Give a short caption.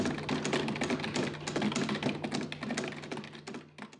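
Typing on a computer keyboard.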